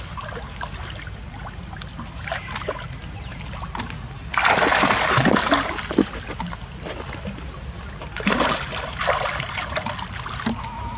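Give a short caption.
Macaques swimming and splashing in a stone-walled pool, water sloshing and trickling around them.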